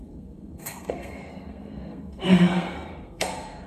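Scissors snipping through braid extensions: a few short, sharp snips, the loudest about three and a half seconds in. A brief low vocal sound comes a little before the last snip.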